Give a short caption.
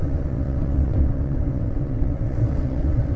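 Car driving slowly along a town street, heard from inside the cabin: a steady low rumble of engine and tyres.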